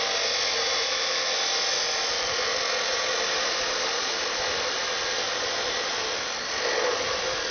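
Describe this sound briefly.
A power tool running steadily and loudly, slowly fading over the stretch.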